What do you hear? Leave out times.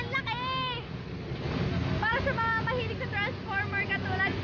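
People talking nearby in short spells, over a steady low rumble of vehicle engines.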